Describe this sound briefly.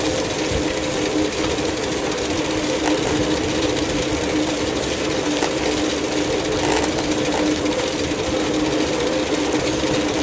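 Wind and tyre noise from a bicycle rolling along an asphalt road, heard from a camera mounted on the bike, with a steady hum that does not change throughout.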